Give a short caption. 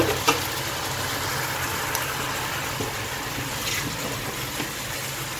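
Green banana pieces and onions frying in a hot non-stick pan, a steady sizzle with a few sharp spatula clicks.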